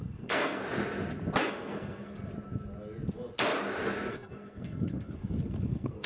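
AR-15 rifle firing four single shots at irregular intervals, each a sharp crack with a short ringing tail, with fainter sharp clicks in between.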